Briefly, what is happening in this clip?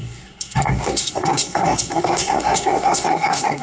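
Stone roller grinding wet banana flower paste on a flat stone slab (sil-batta) in quick back-and-forth strokes.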